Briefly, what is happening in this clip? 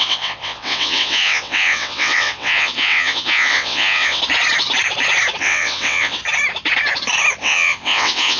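White-breasted waterhen calling.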